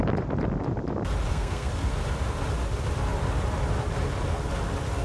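Low, gusty wind rumble on the microphone, then about a second in a cut to the steady rushing hiss of a geyser erupting, water and steam jetting.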